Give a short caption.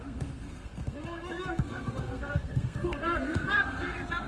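Footballers' voices calling and shouting to each other across the pitch during a training drill, with a few short sharp knocks among them.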